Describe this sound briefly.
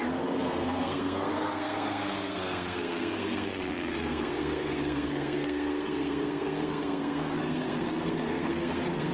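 Several speedway bikes racing, their 500 cc single-cylinder methanol engines revving up and down as the riders go through the corners.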